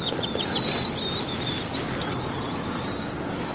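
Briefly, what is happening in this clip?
Scattered high chirps and short calls of small birds over a steady outdoor background hiss.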